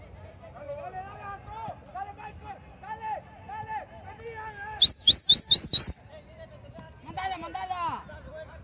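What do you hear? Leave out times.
Players and people on the touchline calling out across a football pitch during play.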